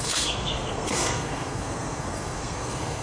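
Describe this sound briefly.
A recurve bow being shot.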